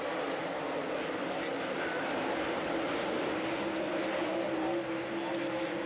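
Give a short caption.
A field of dirt late model race cars running laps on a dirt oval. Their V8 racing engines are loud and continuous, the pitch swelling and falling as the pack passes and accelerates off the corners.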